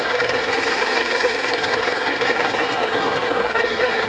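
Metal lathe running with its spindle at high speed: a steady whine from the headstock over a constant mechanical hum.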